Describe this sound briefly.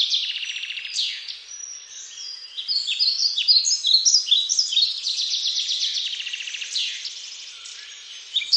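Small songbirds singing.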